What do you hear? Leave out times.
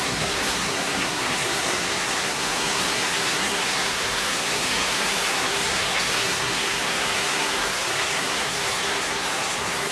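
Heavy rain pouring steadily during a thunderstorm.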